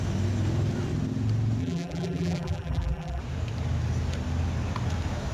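Low rumble of a vehicle engine in a busy street, with voices in the background and a few light clicks.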